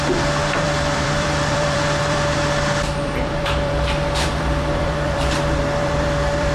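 MIG welder laying several short tack welds on a steel frame, heard as brief sharp bursts between about three and five and a half seconds in, over a steady machine hum.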